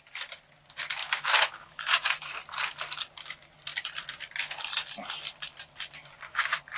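Paper rustling and rubbing as sheets are pressed and handled on a gel printing plate, in a run of short scratchy strokes over a faint steady hum.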